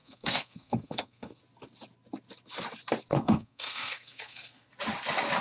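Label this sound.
shrink wrap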